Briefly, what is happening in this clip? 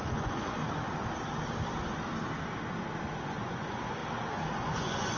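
Steady road traffic noise: an even rumble and hiss of passing vehicles with no distinct events.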